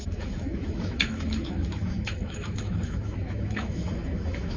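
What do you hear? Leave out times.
Close-miked chewing of a mouthful of rice.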